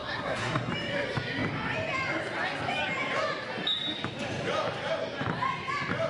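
A basketball being dribbled, bouncing on a gym floor, amid the overlapping chatter of many voices echoing in a large gym hall.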